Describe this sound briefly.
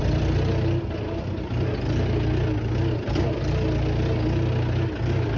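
Farm tractor's diesel engine running steadily under load, heard from on board while it tows a loaded trolley.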